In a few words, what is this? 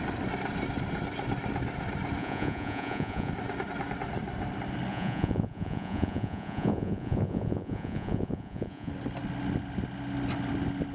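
excavator engine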